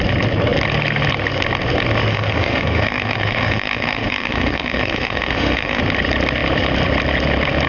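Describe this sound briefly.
ATV engine running on a dirt trail, its note stepping up and down again and again as the throttle and gears change, over a steady rush of wind and tyres on gravel.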